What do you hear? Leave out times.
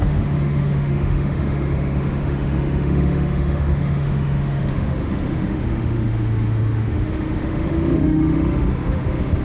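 Ford Focus RS turbocharged four-cylinder engine and road rumble heard from inside the cabin while driving.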